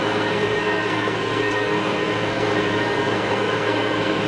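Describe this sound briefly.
IH 3788 2+2 tractor's six-cylinder turbo-diesel engine running steadily under load while pulling a chisel plow through cornstalks, heard from inside the cab. A constant drone with several steady tones and no change in pitch.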